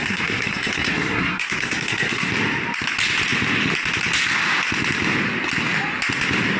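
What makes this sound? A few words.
gunfire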